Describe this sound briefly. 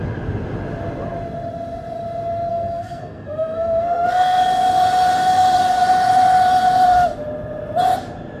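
Steam locomotive whistle of the Brünig Steam Railway: a softer tone first.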